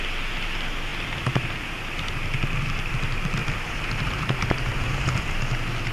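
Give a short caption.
N-scale model train running along the track, a steady whirring rumble with hiss.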